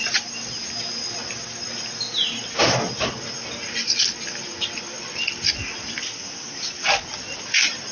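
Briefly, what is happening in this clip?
Crickets chirping in a fast, steady high trill. A few sharp knocks break in.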